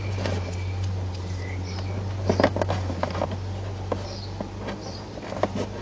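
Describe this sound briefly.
Scattered clicks, taps and rustling of hands pushing a dashcam's rear camera cable into the edge of a car's roof lining.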